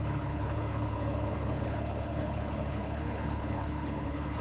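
Ferrari FF's 6.3-litre V12 idling steadily with an even exhaust note.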